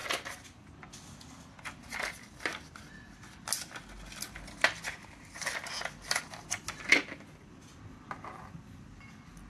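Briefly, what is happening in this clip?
Scissors snipping and crunching through a foil blister pack.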